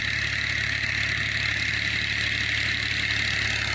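An engine running steadily at constant speed, a low even hum with no change in pitch.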